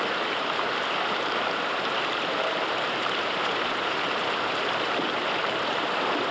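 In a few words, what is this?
floodwater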